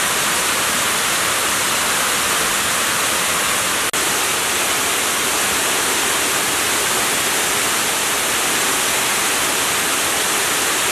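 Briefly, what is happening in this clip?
Water spilling over the crest of the Upper Manair Dam and cascading down its stone-faced wall: a loud, steady rush of falling water.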